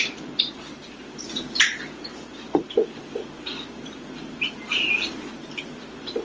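Close-miked eating sounds: a person biting into and chewing a lobster roll, with irregular wet mouth clicks and lip smacks. A few soft low knocks come about halfway through.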